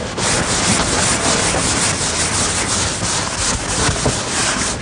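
Chalkboard eraser wiped briskly back and forth across a blackboard, rubbing off chalk writing in quick repeated strokes. It starts about half a second in and stops just before the end.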